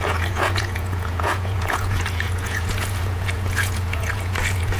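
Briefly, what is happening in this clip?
Close-miked eating sounds: chewing and biting with wet mouth clicks, and fingers squishing rice mixed with dal. The clicks are scattered.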